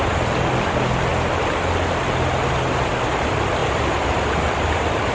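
Steady rushing of water, with a low hum underneath.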